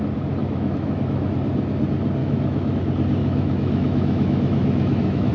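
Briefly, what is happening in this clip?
Norfolk Southern diesel-electric locomotives leading a slow loaded coal train, their engines running with a steady low drone that grows steadily louder as the train approaches.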